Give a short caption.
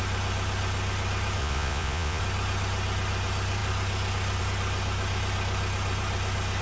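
Boat's inboard engine running steadily under way, a constant low hum heard from inside the wheelhouse.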